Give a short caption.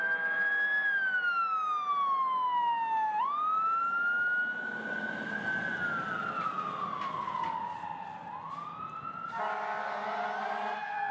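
Emergency vehicle sirens.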